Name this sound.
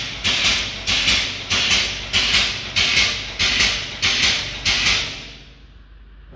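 machine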